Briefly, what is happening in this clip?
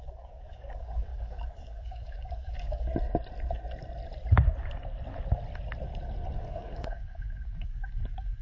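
Water sloshing and splashing around a swimmer, muffled, over a steady low rumble, with a few sharp knocks.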